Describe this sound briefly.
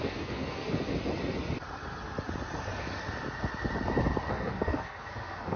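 Diesel backhoe loader driving along a tarmac road, its engine running steadily with tyre and road noise, heard from a vehicle moving alongside. The sound jumps abruptly a few times.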